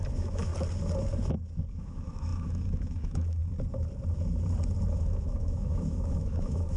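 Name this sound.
bicycle riding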